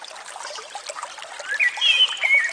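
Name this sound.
water trickle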